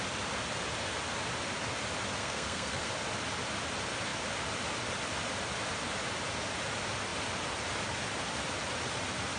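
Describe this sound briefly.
Mountain creek cascading down a steep rock slab as a waterfall: a steady rush of whitewater.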